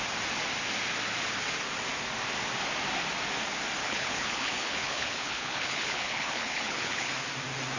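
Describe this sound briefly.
Torrential thunderstorm rain pouring down in a loud, steady downpour on the street and pavement. Cars pass through the water on the wet road, with a low hum from passing vehicles at a couple of points.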